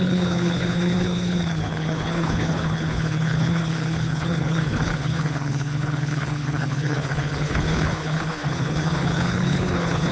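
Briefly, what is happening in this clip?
Model aircraft's motor and propeller running steadily, heard up close from the onboard camera with wind noise. The hum steps up and down in pitch a little several times as the throttle changes.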